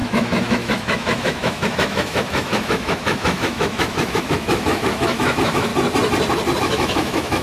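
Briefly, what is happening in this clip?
Steam locomotive hauling a train of coaches past at speed: a fast, steady rhythm of exhaust beats and wheel clatter.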